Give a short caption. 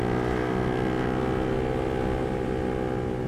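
Sport motorcycle engine running at a steady cruising speed while riding, its pitch holding nearly level throughout.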